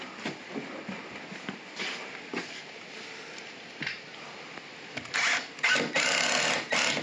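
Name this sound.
cordless drill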